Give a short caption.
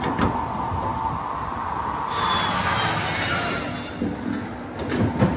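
PINOSA CPE 1200 firewood processor running.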